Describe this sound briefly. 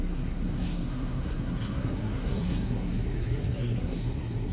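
Birds chirping in short high calls over a steady low mechanical rumble.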